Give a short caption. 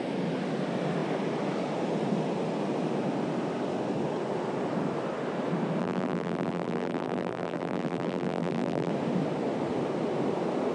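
Sea surf breaking and washing up a sandy beach, a steady rush of waves.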